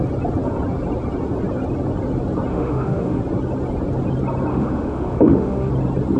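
Low steady muffled hum with faint low tones, and one thump on the wooden floor about five seconds in as the dancer comes down from the pole.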